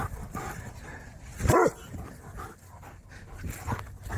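Great Dane puppy giving a single short bark during play, about two seconds in.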